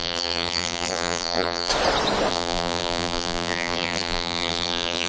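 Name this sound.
birds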